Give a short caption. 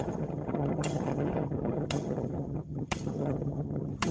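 Fiskars brush axe chopping into a cold, frozen downed log.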